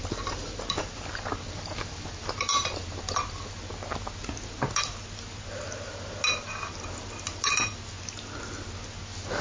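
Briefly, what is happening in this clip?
Close-miked eating of ramen noodles.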